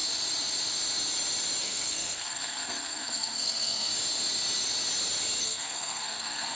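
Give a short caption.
Handheld electric tile cutter with a diamond blade running at full speed as it cuts a circular hole through a ceramic floor tile: a steady high whine that gets louder and quieter several times as the blade bites into the tile and eases off.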